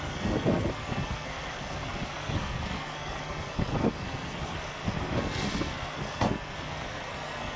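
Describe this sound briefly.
Diesel engine of a 2016 International LoneStar semi truck running as the tractor-trailer pulls slowly forward and rolls past, with a few brief hisses of air. Wind buffets the microphone.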